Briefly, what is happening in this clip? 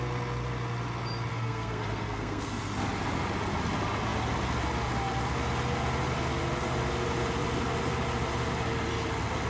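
Heavy diesel earthmoving machinery running steadily at working load.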